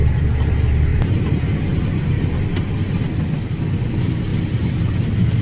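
Farm tractor engine running steadily, heard from inside the tractor cab as a low drone; about a second in, its deepest hum drops away.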